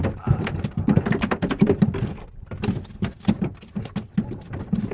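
Rapid, irregular clicking and knocking, several strokes a second, with dull thuds among them.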